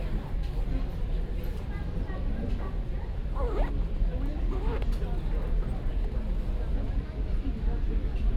Airport announcements.
Recorded with Soundman OKM + Sony D100
Haarlemmermeer, Noord-Holland, Nederland, 18 September, ~18:00